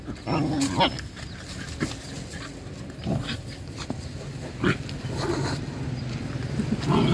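Dogs playing and digging in the dirt: irregular short scuffles and pawing, with brief dog noises now and then.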